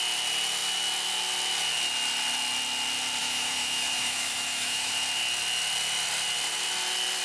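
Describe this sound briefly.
Black and Decker electric carving knife running steadily with a high whine, its reciprocating blades sawing through a thick sheet of dense foam.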